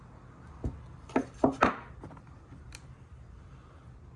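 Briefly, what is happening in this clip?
Irregular light clicks and taps of plastic and metal as the battery compartment cover on the underside of a 1/4-scale RC dirt bike is handled and unlatched.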